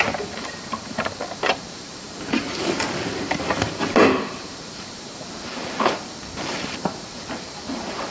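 Hands loading a mesh laundry bag full of curtains into a washing machine: scattered soft rustles and light knocks against the plastic, with one sharp click about halfway through.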